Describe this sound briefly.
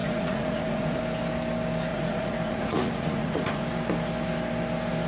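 A fork clicking and tapping against a metal baking sheet as cookie dough is pressed flat: scattered sharp clicks.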